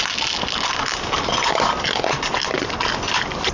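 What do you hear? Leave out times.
Dog gnawing and chewing on a dog chew: a steady run of irregular crunching clicks.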